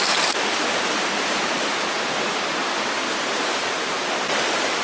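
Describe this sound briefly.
Strong wind blowing across a choppy lake, with waves washing against the shore.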